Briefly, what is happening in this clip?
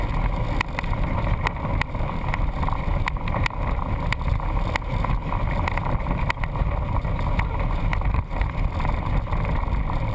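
Off-road vehicle driving a rutted sandy trail, picked up by a camera on its hood: the engine runs steadily under a constant rumble of road and wind noise, with frequent small knocks and rattles from the bumps.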